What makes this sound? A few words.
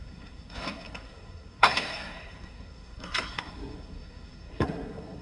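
knock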